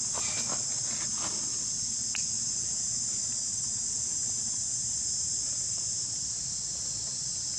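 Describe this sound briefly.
Steady, high-pitched chorus of insects.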